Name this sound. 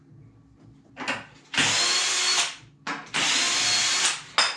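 drill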